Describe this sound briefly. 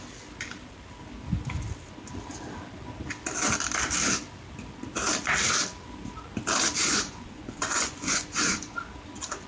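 Kitchen knife cutting an onion on a wooden cutting board.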